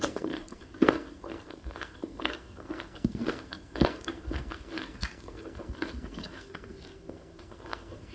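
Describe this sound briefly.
Close-up chewing and mouth sounds of a person eating rice and mutton curry by hand.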